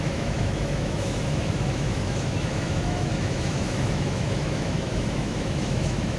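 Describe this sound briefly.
Jack 58450B double-needle industrial sewing machine running steadily at speed, a dense mechanical whir with a low hum.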